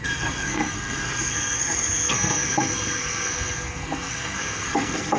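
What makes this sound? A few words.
machine whine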